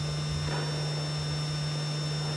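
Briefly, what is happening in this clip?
Steady low electrical hum with thin high whines from the recording equipment. Over it come a few faint, short rustles as an alpine ibex tears grass while grazing.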